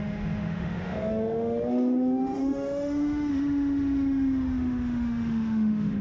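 BMW S1000RR's inline-four engine running hard on the circuit over heavy wind rush: the engine note climbs through the first half, then falls slowly and steadily through the rest.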